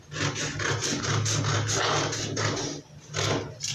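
Scissors cutting through a sheet of pattern paper along a curved line: a quick run of short crisp snips, a brief pause about three seconds in, then a few more snips.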